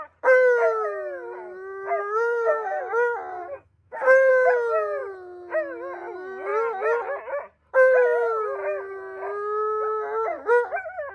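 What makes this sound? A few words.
dog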